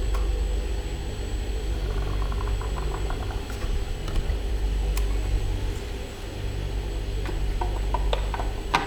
corridors, mladinska - winter night, rain, intercom, radio, fridge, body